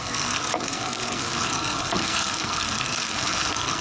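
Penne and minced meat sizzling steadily in a frying pan while a wooden spoon stirs it, with two light knocks of the spoon against the pan about a second and two seconds in.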